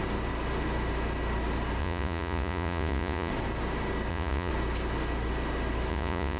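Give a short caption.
Wood-Mizer bandsaw sawmill and Baker edger running at the same time: a loud, steady machine noise with a low hum and a constant high whine.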